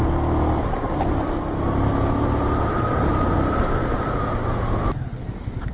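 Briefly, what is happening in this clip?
Hartford Leopard 220 cc cruiser motorcycle's carbureted engine running while under way, over a steady rush of road and wind noise.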